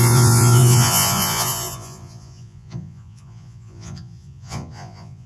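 Bandsaw blade cutting through a cast-iron manifold with a steady motor hum. The motor cuts out about a second in and the noise dies away over the next second as the blade coasts down. A few light clicks and knocks follow.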